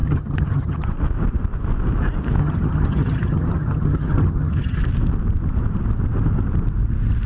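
Heavy wind buffeting the microphone of a jet ski rider at speed, with the watercraft's engine running steadily underneath.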